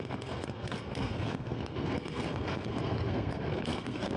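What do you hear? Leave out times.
Fireworks display of aerial shells and fountains: a dense, unbroken stream of sharp cracks and pops that never pauses.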